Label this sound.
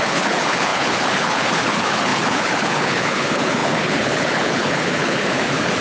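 waterfall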